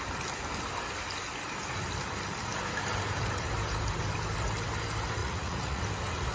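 Water from the pool's sculptural fountain spouts pouring and splashing steadily into the spa, with a low rumble underneath.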